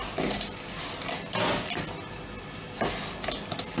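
A kitchen tool tapping and scraping on a wooden board as raw gnocchi are worked off it into a pot of boiling water: a string of sharp taps and knocks, the loudest about one and a half seconds in.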